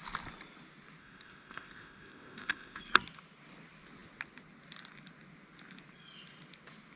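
A short splash of a small sunfish dropped back into the creek, then quiet with a few scattered sharp clicks and taps. A brief high chirp comes near the end.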